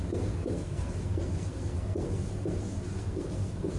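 Dry-erase marker squeaking on a whiteboard in a string of short strokes as a phrase is written out, over a steady low room hum.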